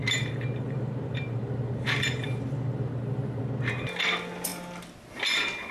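Metal weight plates clinking against each other and the curl bar: a few sharp ringing clinks, the loudest about five and a half seconds in, over a low steady hum.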